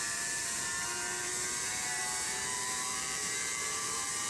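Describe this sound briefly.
800-horsepower electric motor of a whole-tree chipper spinning up its rotor on a soft start: a loud steady noise with several whining tones that climb slowly in pitch as it gathers speed.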